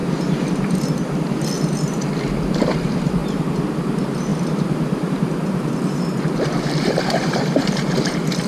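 A hooked shad splashing and thrashing at the water's surface close to the bank, loudest near the end, over a steady outdoor background hiss.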